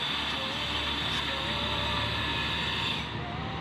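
Small step-through motorcycle engine running close by, steady, its higher rattle falling away about three seconds in.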